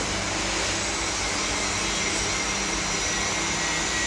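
Steady workshop machine noise: a continuous rushing whoosh with a faint high whine, unchanging throughout.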